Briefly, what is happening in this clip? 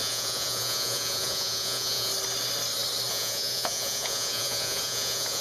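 Vacuum cleaner running steadily, its hose nozzle sucking dust, debris and dead bugs out of a car's air filter box. It makes a steady hiss with a low hum, and a couple of faint ticks of debris go up the hose.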